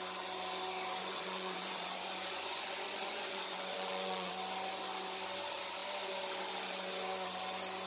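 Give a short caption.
Bissell PowerForce Helix upright vacuum cleaner running steadily while pushed back and forth over carpet, a high steady whine over its motor hum.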